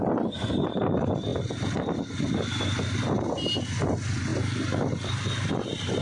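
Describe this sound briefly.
A motorcycle riding along at a steady pace: engine and road noise, loud and continuous, with a thin high whine that comes and goes.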